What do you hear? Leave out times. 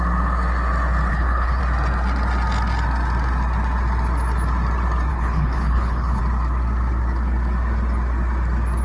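Long model intermodal train rolling steadily past, a continuous rumble of wheels on track.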